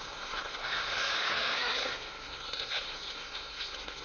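African elephant emptying a trunkful of water into its mouth while drinking: a gush of water lasting about a second, followed by a few sharp ticks.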